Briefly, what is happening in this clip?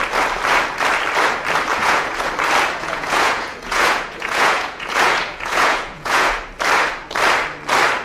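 Theatre audience applauding in rhythmic unison clapping, a steady even beat.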